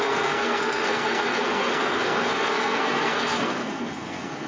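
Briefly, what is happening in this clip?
1942 Springfield engine lathe running under power feed, taking a roughing cut on a 1-inch mild steel bar: a steady mechanical whir with gear whine.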